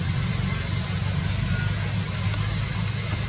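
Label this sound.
ambient noise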